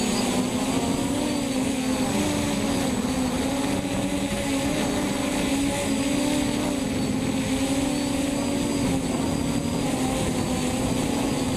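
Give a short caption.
Brushless motors and propellers of a scratch-built F330 quadcopter whining steadily in fast flight, heard from a camera mounted on the frame, the pitch wavering slightly with throttle changes.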